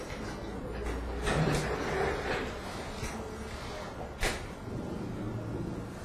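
Rustling handling noise for about a second, then a single sharp click a little after the midpoint.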